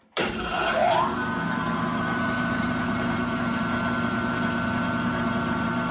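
Rikon 10-326 14-inch band saw with a 1¾-horsepower motor switched on about half a second in: it starts suddenly, its whine rises as the motor and wheels spin up, then it runs at a steady pitch. The freshly tensioned blade runs extremely smooth, with no vibration.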